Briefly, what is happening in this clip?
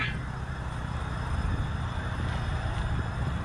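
Steady low outdoor rumble.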